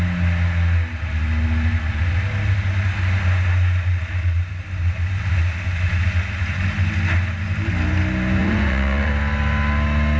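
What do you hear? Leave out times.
Boat motor running underway.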